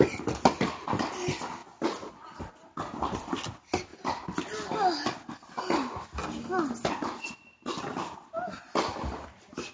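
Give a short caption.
Voices talking almost without pause, over the sharp hits of tennis balls struck by racquets and bouncing on the court during a rally.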